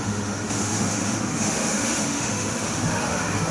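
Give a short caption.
High-pressure water jet from a drain-jetting hose spraying onto wet paving and into a metal tank: a steady hiss and splash over the constant drone of the jetting machine's engine.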